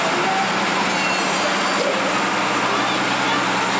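Farm tractor's diesel engine running steadily at low speed as it tows a parade float past close by, with a low steady hum under a wash of crowd noise.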